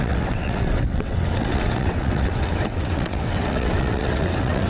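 Wind buffeting the microphone: a steady, rumbling hiss with a few faint clicks.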